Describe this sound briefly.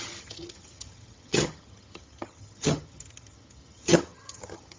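Thick slime being pressed, stretched and poked by hand, giving irregular clusters of sticky crackles and pops with short quiet gaps between.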